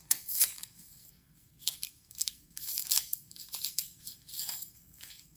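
Paper wrapper of a sterile cotton-tipped swab being torn and peeled open by gloved hands, an irregular run of crinkling rustles.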